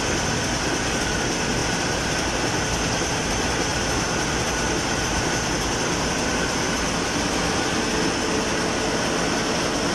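Hanshin 1000 hp marine diesel main engine running steadily, heard inside the ship's engine room as a loud, even machinery din with a thin high whine over it.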